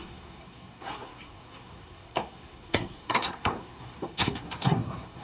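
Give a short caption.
Socket ratchet on an extension clicking in short, irregular runs as a roof bolt for a light bar mount is turned from inside the truck cab.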